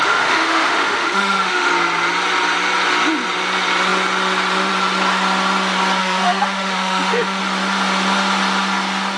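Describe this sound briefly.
Countertop blender running, blending a thick mango and lime pie filling.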